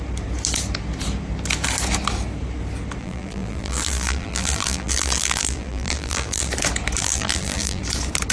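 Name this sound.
plastic wrap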